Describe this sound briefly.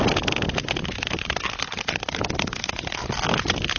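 Nordic touring skate blades gliding and scraping over natural lake ice as the skater strides, mixed with wind rushing across the microphone.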